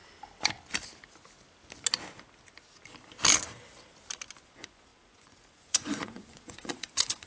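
Brass Lockwood lock cylinder being clamped into a bench vise: scattered metallic clicks and knocks as it is seated in the jaws and the screw handle is tightened, the loudest a sharp knock about three seconds in and a quick run of clicks near the end.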